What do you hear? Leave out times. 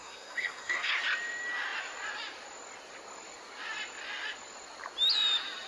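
Wild songbirds calling and singing: a scattered string of short chirps, whistles and down-slurred notes from several birds, over a faint steady outdoor hiss.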